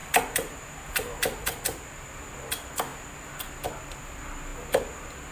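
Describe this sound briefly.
Kitchen knife chopping green onions on a plastic cutting board.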